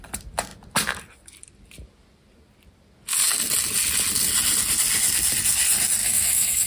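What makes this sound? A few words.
slime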